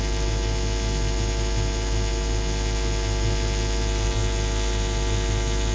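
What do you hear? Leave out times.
Steady electrical mains hum with a buzz of evenly spaced overtones, unchanging throughout.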